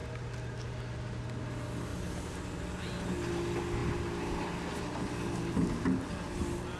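Volvo EC380E L excavator's 13-litre six-cylinder diesel engine running steadily under load, with a hydraulic whine coming in about three seconds in as the boom lifts the sieve bucket out of the sand. Two sharp knocks near the end are the loudest sounds.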